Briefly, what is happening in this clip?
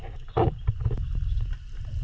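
Muffled underwater rumble of water moving against the diving camera's housing as a freediver swims.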